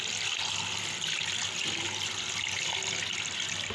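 Water poured in a steady stream into a pot of raw beef pieces and spices, splashing and filling as the stock for beef yakhni is started. It stops near the end.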